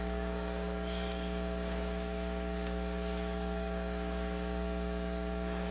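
Steady electrical mains hum in the audio feed, a low buzz with a ladder of overtones, with a couple of faint ticks.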